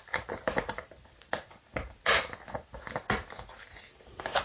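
A small dog chewing and gnawing a plastic Vimto bottle: irregular crackles and clicks of the plastic, with one sharper crack about two seconds in.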